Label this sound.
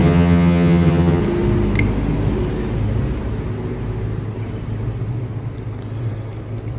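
vehicle engine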